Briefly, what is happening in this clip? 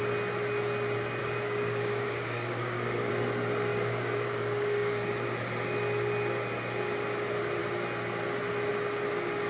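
Commercial upright vacuum cleaner running steadily while vacuuming carpet: a constant motor hum with a steady whine over the rush of suction.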